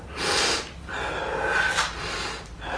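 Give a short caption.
A man breathing hard and forcefully.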